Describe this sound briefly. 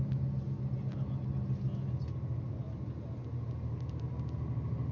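Steady engine and road drone of a moving vehicle heard from inside the cabin on a highway.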